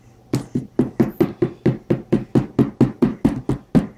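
Rapid, even knocking or tapping, about five knocks a second, starting about half a second in.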